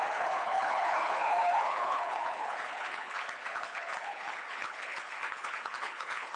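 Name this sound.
applause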